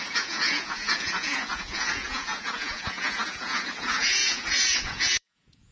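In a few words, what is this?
duck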